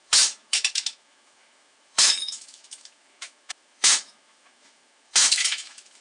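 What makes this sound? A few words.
air gun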